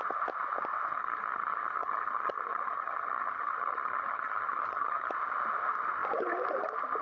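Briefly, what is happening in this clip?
Steady rushing, gurgling water noise, with a few short wavering sounds rising out of it now and then.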